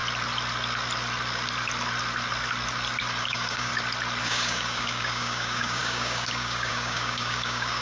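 Aquarium air bubbler running: a steady trickling of rising air bubbles with many small scattered pops, over a low steady hum.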